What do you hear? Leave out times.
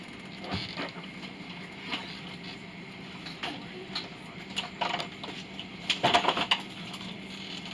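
Airliner cabin during boarding: a steady ventilation hum, with scattered knocks and rattles of passengers stowing bags in the overhead lockers.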